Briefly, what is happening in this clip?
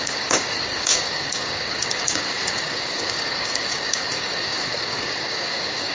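Steady high insect chirring, like a chorus of crickets, with scattered sharp clicks.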